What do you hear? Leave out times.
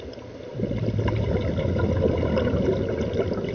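Scuba breathing heard underwater: a hiss of inhalation through the demand regulator alternating with louder rumbling bursts of exhaled bubbles, about four breaths over the stretch.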